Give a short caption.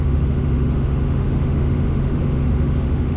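Helicopter engine and rotor noise heard inside the cabin in flight: a loud, steady drone with several even low hums layered over a broad rushing noise.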